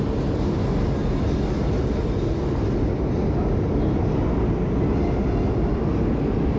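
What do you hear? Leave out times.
Loud, steady low rumble of an elevated light-rail train running past.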